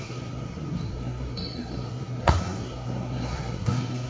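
Volleyball being struck in play: sharp smacks of hand on ball, the loudest about two and a half seconds in, with lighter hits at the start and near four seconds. A brief high squeak comes just before the loudest hit.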